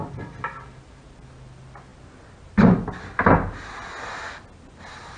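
Two sharp wooden knocks about half a second apart as a loose plywood seat panel is set down on the boat's wooden shelf, followed by a short scrape as the panel is slid over the wood.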